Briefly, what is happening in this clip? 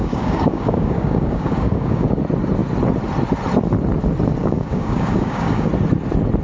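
Steady rumble of wind and road noise on the microphone while riding a bicycle.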